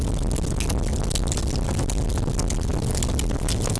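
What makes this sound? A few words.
meme audio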